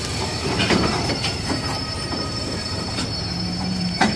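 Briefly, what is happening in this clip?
Loaded freight wagons of a heavy chrome train rolling past close by: irregular clacks and knocks of the wheels over the rail joints.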